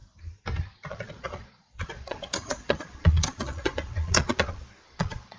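Computer keyboard being typed on: quick runs of irregular keystrokes, with a short pause about one and a half seconds in.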